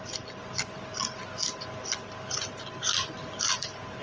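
Crunchy chewing of a raw green vegetable: a quick run of about ten short, crisp crunches, two or three a second.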